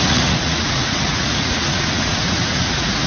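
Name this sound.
river rapids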